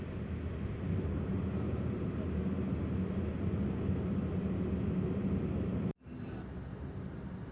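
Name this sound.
car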